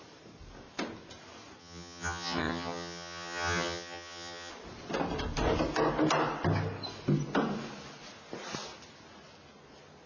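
A string of irregular knocks, clicks and scrapes, the loudest cluster a little past the middle.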